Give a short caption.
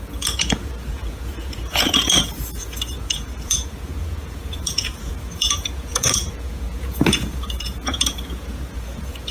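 Wooden lace bobbins clicking against each other in irregular single taps and quick clusters as pairs are crossed and twisted in bobbin lace making.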